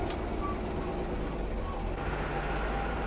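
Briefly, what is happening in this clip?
Sleeper coach bus under way: its engine running steadily with road noise, heard from inside the driver's cabin.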